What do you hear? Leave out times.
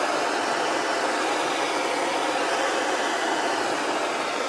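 Gas blowtorch flame hissing steadily while it heats the bottom of an upside-down motorcycle fork, so that the threaded chrome stanchion can be unscrewed.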